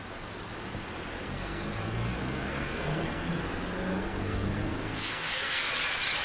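A car's engine hums low as it passes, its pitch stepping up. From about four and a half seconds in, small birds chirp over and over.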